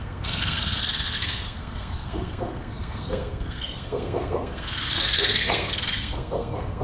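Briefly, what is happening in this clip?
Chickens clucking and calling in a farm barn, over a steady low hum.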